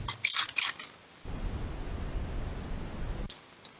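A few short, sharp clicks in the first second and one more about three and a half seconds in, over faint room noise.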